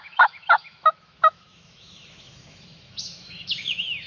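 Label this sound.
turkey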